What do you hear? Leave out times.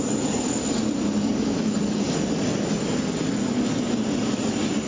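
Steady drone of jet turbine noise from aircraft on an airport ramp, with a thin high whine above it.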